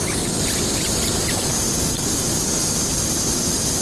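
Low steady hiss of room noise with a few faint short ticks.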